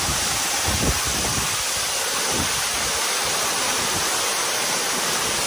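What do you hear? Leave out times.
Waterfall close by, its water falling onto rocks in a steady rush.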